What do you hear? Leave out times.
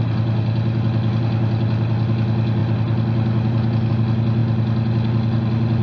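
Engine of a 1941 Ford Sedan Delivery street rod running.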